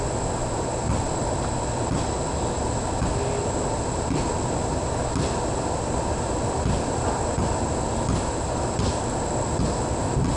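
Sharp clicks about once a second, slightly uneven, over a steady low background noise and a faint high steady whine.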